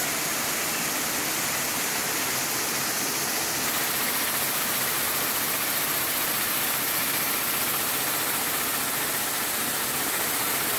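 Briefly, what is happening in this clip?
Picanol air-jet weaving looms running at speed.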